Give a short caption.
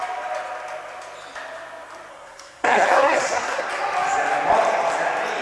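Court sound of a basketball game in a large, echoing hall: the ball bouncing and players' voices.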